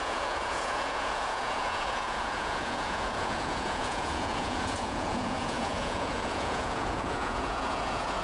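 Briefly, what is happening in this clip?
A Frecciarossa high-speed electric train passing through the station at speed: a loud, steady rush of wheels and air.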